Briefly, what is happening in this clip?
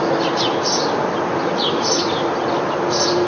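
Small songbirds chirping.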